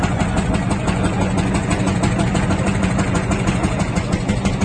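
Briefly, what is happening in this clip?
Vintage hot-bulb tractor engines running with a steady, evenly pulsed chug. These are single-cylinder two-stroke engines.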